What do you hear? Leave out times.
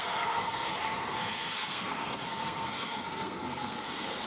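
Eurofighter Typhoon's twin Eurojet EJ200 afterburning turbofans: a continuous loud jet roar with a steady high whine.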